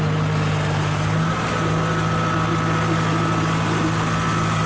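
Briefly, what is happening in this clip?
Rice combine harvester's diesel engine running steadily at an even pitch.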